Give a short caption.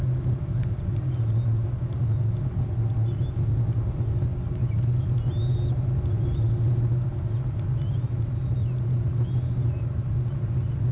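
Steady, loud low rumble from the outdoor nest camera's microphone, with a few faint short high chirps now and then.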